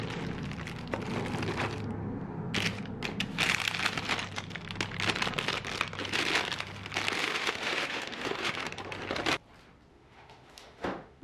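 Paper packaging crinkling and rustling as items are pulled out of a canvas bag. About nine and a half seconds in it stops suddenly, followed by a few soft knocks.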